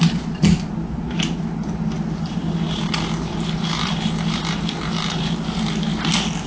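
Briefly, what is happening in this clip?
Daiwa Strikeforce 2500B spinning reel's gearbox turned by its handle, giving faint, irregular clicking and rattling from the gears. The noise is still there after fresh greasing.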